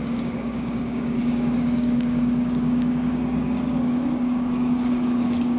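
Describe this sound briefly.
Alexander Dennis Enviro 400 double-decker bus on the move, heard from inside the passenger saloon: a steady engine drone over road and tyre noise.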